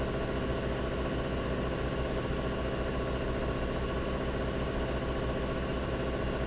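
Steady low hum with no speech, unchanging throughout: background room tone picked up by the microphone.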